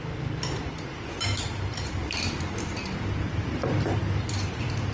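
Metal spoons clinking and scraping against ceramic bowls while eating, a handful of separate clinks with the sharpest about one and a half seconds in.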